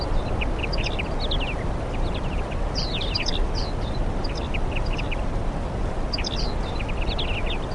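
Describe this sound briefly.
Small songbirds calling and singing all through, in quick phrases of short high chirps and falling notes, over a steady low background rumble.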